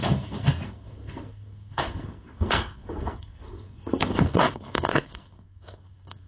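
Handling and movement noise: scattered knocks, bumps and clicks as the seat is left and the camera is picked up, with a quick cluster of sharp knocks about four to five seconds in.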